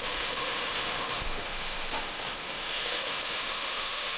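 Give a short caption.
Clams cooking in a metal saucepan over a gas burner for clam dashi, with metal pots and pans clattering.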